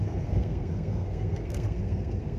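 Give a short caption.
Steady, loud cabin rumble of an Airbus A320-family airliner rolling down the runway just after touchdown, with engine and wheel noise heard through the fuselage.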